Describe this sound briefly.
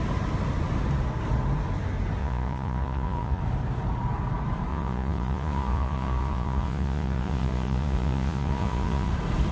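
Inside the cabin of a 2001 Porsche 911 at track speed: the flat-six engine runs hard under loud wind and road rush.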